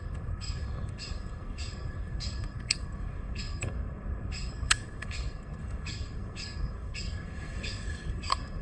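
Woodpecker calling one short, sharp, high note over and over at an even pace of about two a second, scolding a person nearby. A few sharp clicks sound in between.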